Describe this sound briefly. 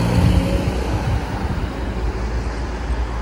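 Road traffic.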